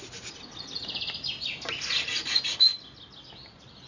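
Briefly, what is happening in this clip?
Makita cordless drill boring and countersinking screw holes in a board.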